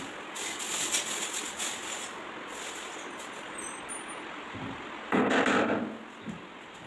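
Hammer nailing into the edge of a plywood panel: a quick cluster of loud blows about two-thirds of the way in, then one lighter blow. Before that, only a faint low hiss.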